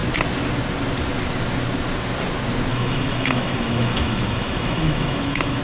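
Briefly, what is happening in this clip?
Scattered sharp clicks of a computer keyboard and mouse: about half a dozen loud ones at irregular intervals, with a few fainter ones between, over faint room noise.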